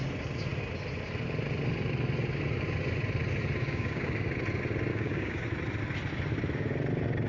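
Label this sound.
vehicle engine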